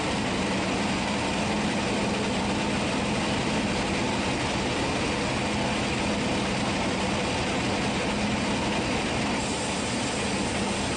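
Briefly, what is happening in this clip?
Band sawmill running, its blade cutting lengthwise through a teak log with a loud, steady mechanical noise.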